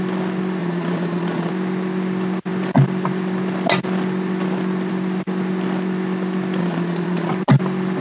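Trading cards being handled and tapped against each other and the table: three short clicks, the loudest near the end, over a steady low electrical hum.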